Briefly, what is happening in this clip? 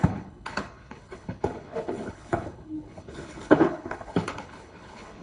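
Metal motorcycle parts clinking and knocking as they are handled and fitted, with the front fender being worked into place over the wheel.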